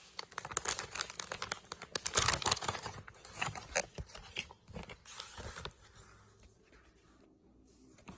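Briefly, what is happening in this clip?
Plastic bag of dried beef esophagus dog chews being opened and rummaged, crinkling and crackling in bursts.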